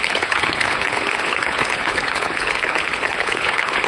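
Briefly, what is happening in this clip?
A moment of near silence after the choir's final note.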